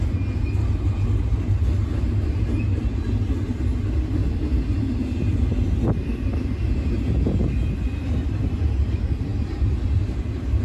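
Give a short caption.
Double-stack intermodal container train rolling past: a steady low rumble of the well cars on the rails.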